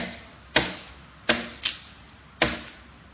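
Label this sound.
adze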